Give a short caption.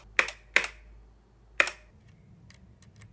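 Typing on an Akko 3087 tenkeyless mechanical keyboard with Akko pink linear switches: quick bursts of keystroke clacks separated by short pauses.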